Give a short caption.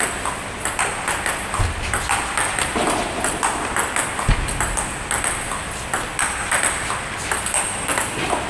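Celluloid-type table tennis balls being struck by paddles and bouncing on the table, a quick, irregular run of sharp clicks with several balls in play at once.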